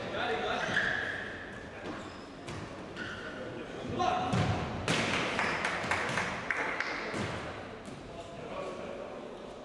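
Futsal ball being kicked and thudding on a hall floor, mixed with players shouting to each other, all echoing in a large sports hall. The loudest stretch comes about three and a half to five and a half seconds in.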